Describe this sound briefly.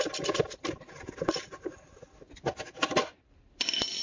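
Hand-tool and power-tool work while jacking up a motorcycle.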